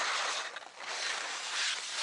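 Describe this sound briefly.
Skis sliding and scraping over piste snow, with wind rushing over the microphone.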